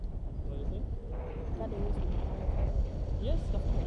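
Airflow buffeting the camera microphone in flight under a tandem paraglider: a steady low rumble that grows a little louder near the end.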